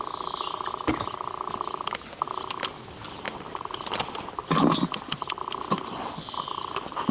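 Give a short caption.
Saluki puppies growling while play-fighting.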